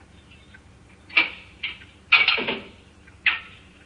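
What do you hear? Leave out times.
Scattered footsteps, knocks and metal clanks around a barred jail cell as a prisoner is pushed inside.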